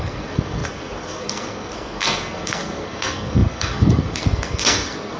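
Irregular plastic clicks and knocks from a child's pink toy beauty-set case and its moulded plastic trays being handled, the sharpest about two seconds in and near the end, over a steady background hiss.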